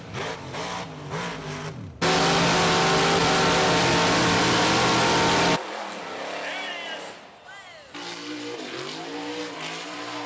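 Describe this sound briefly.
Off-road mud trucks and a buggy, heard in a series of cut clips: engines revving up and down under hard throttle, with people shouting.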